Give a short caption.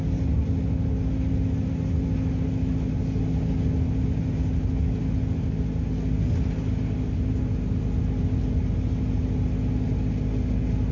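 MAZ-226 bus heard from inside the cabin while driving at a steady speed: its engine runs on an even note over low road rumble.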